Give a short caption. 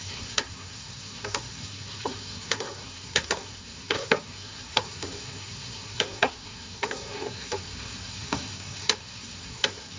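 Hot oil sizzling steadily around a pot of dough balls deep-frying, with scattered sharp clicks and taps, some briefly ringing, as a ladle turns the balls and knocks against the pot.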